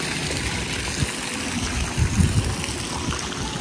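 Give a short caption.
Steady splashing of running water from a swimming pool's fountain jets, with a few low thumps.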